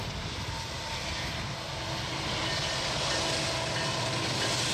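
Union Pacific diesel-electric locomotives leading an intermodal train approach, their engines making a steady low rumble that slowly grows louder as they near.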